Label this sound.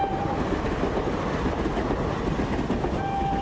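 train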